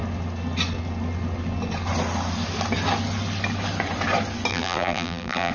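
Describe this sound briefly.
A spoon stirring a thick chicken curry with cream in a heavy black pot.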